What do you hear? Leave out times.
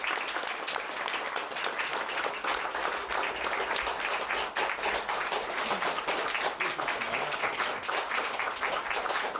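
Audience applauding, with many hands clapping densely.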